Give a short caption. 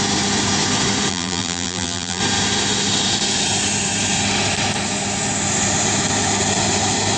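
John Deere S680i combine harvester running steadily while harvesting wheat.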